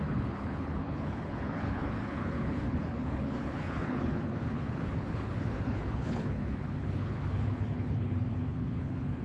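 Steady low rumble of street traffic, a city background hum with no clear single event.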